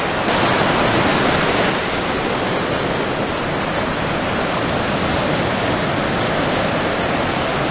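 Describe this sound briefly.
Ocean surf breaking.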